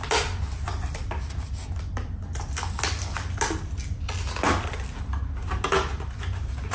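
A clear plastic packaging box being opened and handled: several sharp plastic clicks and crinkles, the loudest about four and a half seconds in, as the box is pried open and the braces and a paper insert are pulled out.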